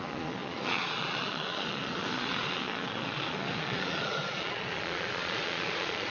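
Airbus A321 jet engine starting up: a steady rushing hiss, with a sudden sharp jump in loudness about half a second in and a faint whine climbing in pitch toward the end.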